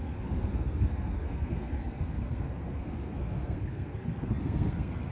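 Ocean surf breaking and washing over rocks, a steady rush of foaming water with no single crash standing out. Wind buffets the microphone with an uneven low rumble underneath.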